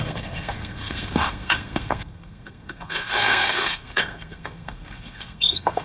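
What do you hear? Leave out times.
A large wooden wall panel being handled and slid against a wall: continuous rubbing and scraping with scattered knocks.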